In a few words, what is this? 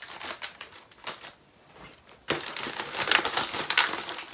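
packaging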